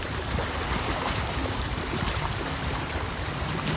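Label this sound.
waves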